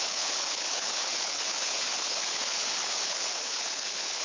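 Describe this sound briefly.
Waterfall cascading over tiered rock steps: a steady, loud rush of falling water.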